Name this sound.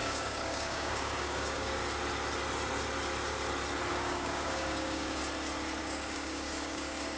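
truck engine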